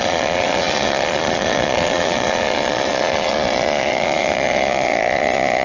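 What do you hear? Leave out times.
AC TIG welding arc on an aluminum pipe, making a steady, even electric buzz.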